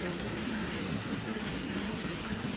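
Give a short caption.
FS class E655 3 kV DC electric locomotive passing at the head of a freight train.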